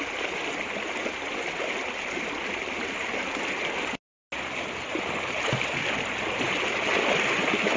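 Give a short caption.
Shallow river current rushing and splashing around the wader's legs as his feet kick up the stony riverbed just upstream of a seine net.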